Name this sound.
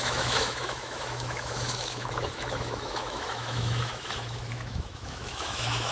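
boat motor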